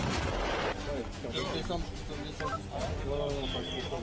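Gunfire from Kalashnikov-pattern assault rifles: a loud burst lasting under a second at the start, followed by a voice speaking.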